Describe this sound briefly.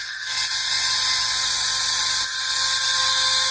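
Makita cordless electric chainsaw running with a steady high whine.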